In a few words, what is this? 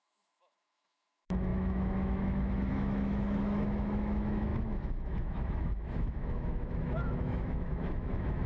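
car engine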